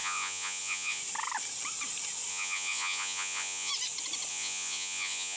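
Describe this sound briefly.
Trích ré waterbirds calling: runs of quick, repeated clucking notes, coming in bursts, over a steady high hiss of insects.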